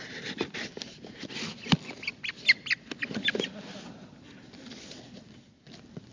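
A pet chicken inside a cardboard box chirps several times in quick succession about halfway through. Scratching and sharp knocks come from its feet and the box flaps being handled.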